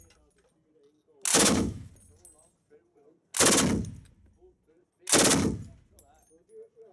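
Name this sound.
machine gun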